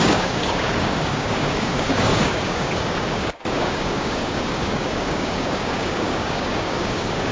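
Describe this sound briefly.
Fast brown floodwater rushing past in a torrent, a loud steady wash of churning water.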